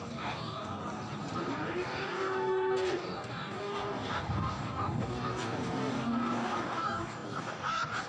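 Goats bleating, several calls over one another. The longest and loudest comes about one and a half to two and a half seconds in, followed by shorter, lower calls.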